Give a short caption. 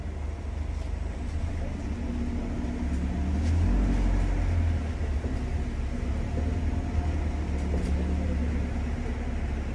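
On board a London double-decker bus in motion.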